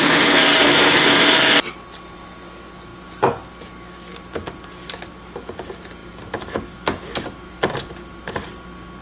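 Magic Bullet personal blender's motor running while blending a chocolate milkshake, then cutting off suddenly about one and a half seconds in. After it come a few light, scattered plastic clicks and knocks as the cup and blade base are handled.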